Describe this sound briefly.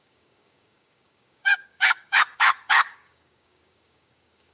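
Turkey calls: single sharp clucks and short runs of yelps, in quick series of three and five notes, with a few longer, fuller calls between them. The calls come in spells with pauses between.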